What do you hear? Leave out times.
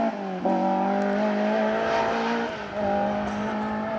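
Rally cars driven flat out on a tarmac stage, engines revving up through the gears with a sharp break at each shift.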